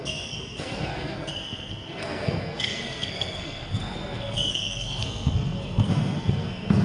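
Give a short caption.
A badminton doubles rally on an indoor court: court shoes squeak briefly several times as players move, and rackets smack the shuttlecock.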